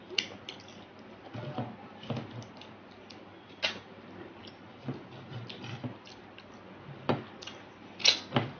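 A person chewing a mouthful of rice and mashed potato eaten by hand, with wet lip smacks and mouth clicks coming in short clusters.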